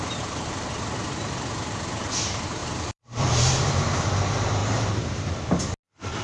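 City bus idling with its pneumatic front door working: a short hiss of air about two seconds in, then, after a brief dropout, a second bus with a louder hiss of air over a stronger engine hum and a click near the end.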